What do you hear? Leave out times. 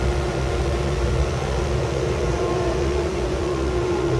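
ClearVue cyclone dust collector switched on with a click.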